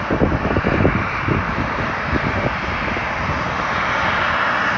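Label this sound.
airplane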